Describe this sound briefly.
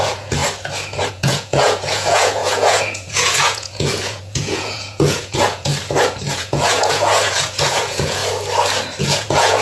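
A wooden spatula scraping and rubbing around a nonstick frying pan in quick, irregular strokes, stirring sugar as it melts into caramel.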